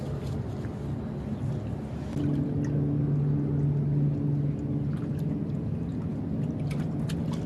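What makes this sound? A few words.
boat engine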